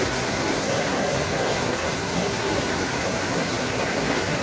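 Fast mountain river rushing and splashing over boulders in shallow rapids, a loud, steady rush of water.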